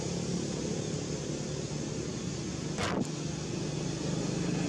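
Steady low engine hum over a noisy background, with one short, loud burst of noise a little over two and a half seconds in.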